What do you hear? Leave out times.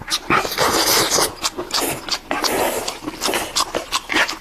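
Close-miked eating: noodles slurped in about four long bursts, with chewing and crisp bites and mouth clicks between them.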